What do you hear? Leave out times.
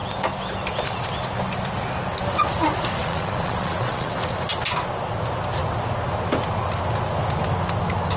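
Scattered sharp clicks and knocks of a plastic headlight assembly being handled and pressed into its mounting holes on a minivan's front end.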